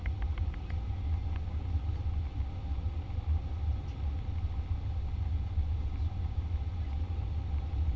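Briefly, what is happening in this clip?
Boeing 737 jet engine and airflow noise heard inside the passenger cabin during the descent on approach.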